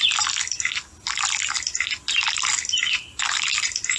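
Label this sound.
mud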